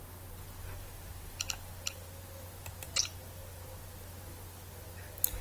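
Scattered computer mouse clicks, a cluster in the middle and two more near the end, over a faint steady low hum.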